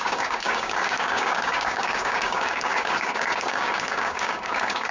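Small seated audience applauding, steady clapping that drops off at the very end.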